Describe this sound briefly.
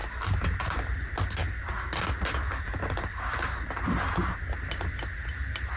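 Ornate gold-finish lipstick tubes and compact cases being handled and tapped by long fingernails: an irregular run of light, sharp clicks and taps, over a faint steady low hum.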